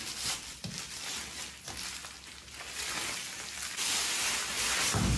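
Plastic wrapping on a new mattress rustling and crinkling with a few soft knocks as the mattress is handled, then a heavy thud with a burst of rustling about four and a half seconds in as the plastic-wrapped mattress flops down.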